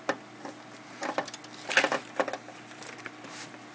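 Hands working at the sheet-metal top cover of a Cisco B200 M2 blade server: a few light clicks and short scrapes, the loudest about two seconds in.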